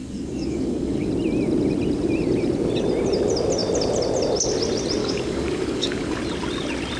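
Outdoor nature ambience fading in: a steady rushing like running stream water, with thin high chirping calls and quick trills above it. There is a single sharp click about four seconds in.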